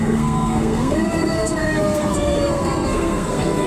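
Fire engine siren heard from inside the cab while the truck is under way. A steady low tone gives way about a second in to a rising wail, which then slowly falls in pitch, over the rumble of the engine and the road.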